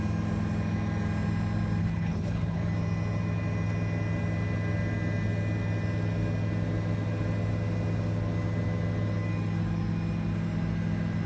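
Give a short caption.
Helicopter's engine and rotors running steadily, heard from inside the cabin: a loud, constant low drone with fainter steady whining tones above it.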